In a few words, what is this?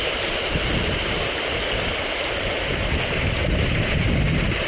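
wind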